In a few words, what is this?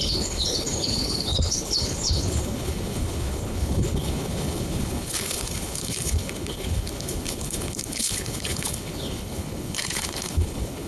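bird, wrapper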